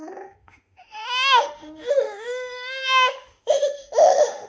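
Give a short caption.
A toddler's high-pitched squeals with rising and falling pitch and one long held note.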